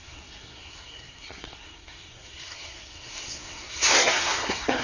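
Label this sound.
cast net splash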